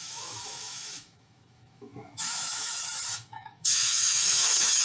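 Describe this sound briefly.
Dual-action airbrush spraying thinned paint in short trigger-controlled bursts of hissing air.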